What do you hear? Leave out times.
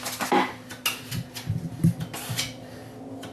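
Metal putty knife scraping wood putty out of a cup and spreading it into nail holes in wooden trim: irregular short scrapes and clicks.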